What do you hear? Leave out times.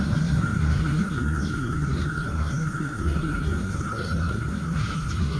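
Natural ambience: an insect drone holding one steady high pitch, with many quick, thin bird chirps over it and a low rumble beneath.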